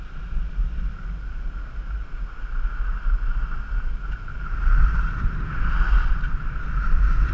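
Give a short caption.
Skis hissing and scraping over groomed snow during a downhill run, with wind rumbling on the action camera's microphone.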